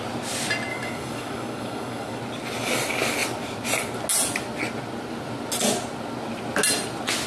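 King crab leg shell being pried at with a metal utensil: a few sharp cracks and clicks of shell and metal, the loudest about four seconds in.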